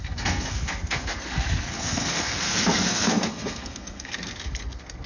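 Steel-mesh hitch cargo carrier and ramp rattling and clanking as a push mower is moved on it. The rattle builds for about three seconds and ends in one sharp metal clank.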